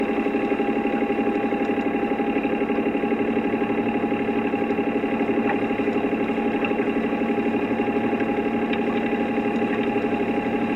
sloter meer: boat ride - the city, the country & me: boat ride on the sloter meer
contact mic on hull
the city, the country & me: july 28, 2012
Friesland, Nederland, 28 July 2012